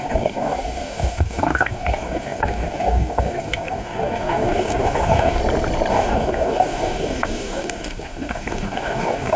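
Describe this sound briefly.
Muffled underwater sound picked up through a waterproof camera housing.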